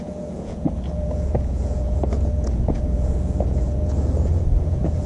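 Footsteps on a rocky hiking trail, a sharp click roughly every half second to second, under a low rumble that swells toward the end and then eases off.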